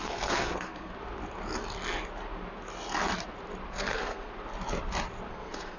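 Paper and plastic food wrapping crinkling and rustling in irregular bursts as it is peeled open by hand from a shawarma roll.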